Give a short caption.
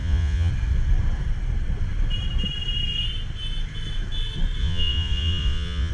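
Steady low rumble of a motorcycle riding through town traffic, with vehicle horns honking.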